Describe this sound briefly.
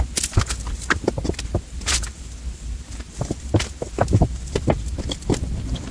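Irregular light clicks and knocks of wooden blocks being handled and set against one another in pipe clamps during a cutting-board glue-up.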